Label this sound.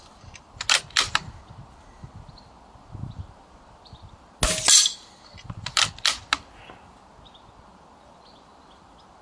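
air rifle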